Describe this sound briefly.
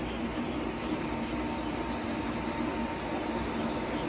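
Belt-driven ball mills running: big rotating steel drums tumbling their grinding media and charge inside, making a steady, loud rumble with a faint steady hum. They are grinding raw materials for ceramic ware.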